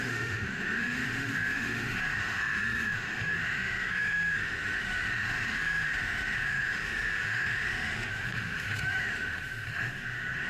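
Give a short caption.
Ski-Doo MXZ 600 snowmobile's two-stroke engine running under throttle, working through deep powder snow, its pitch wavering up and down.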